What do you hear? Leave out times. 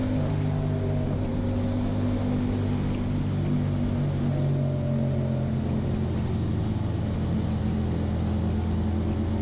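Yamaha MT-07's 689 cc parallel-twin engine running at a steady pitch.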